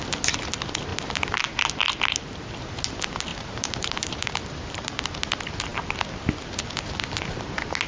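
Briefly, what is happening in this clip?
Gray squirrel gnawing and crunching a hard, biscuit-like treat held in its paws, close up.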